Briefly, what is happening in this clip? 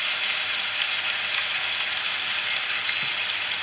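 Veal rib chops frying in oil in a non-stick pan: a steady sizzle with a fine crackle.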